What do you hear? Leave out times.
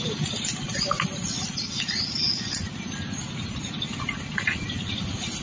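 Insects giving a steady, high-pitched drone, with scattered bird chirps over it.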